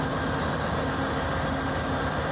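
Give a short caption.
An Amtrak GE Genesis diesel locomotive's engine running at a steady pitch as the locomotive rolls slowly past. It makes an even, unbroken drone with a faint hum.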